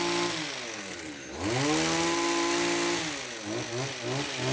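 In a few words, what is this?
hedge trimmer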